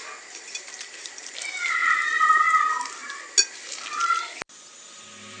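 An animal's high-pitched, wavering cry about one and a half seconds in, lasting about a second and a half, then a shorter cry, over faint ticking and handling sounds. The sound cuts out abruptly near the end.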